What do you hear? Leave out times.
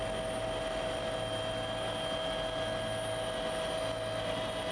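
Helicopter heard from inside its cabin: a steady high turbine whine over the low, evenly pulsing throb of the rotor.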